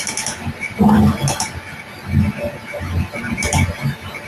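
Computer keyboard typing in short bursts of quick clicks, with a low dull thump about a second in.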